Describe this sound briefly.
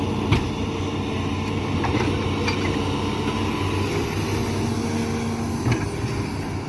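Hitachi amphibious excavator's diesel engine running steadily as the machine crawls on its pontoon tracks.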